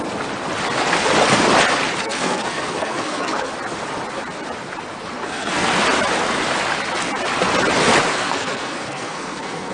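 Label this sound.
ocean waves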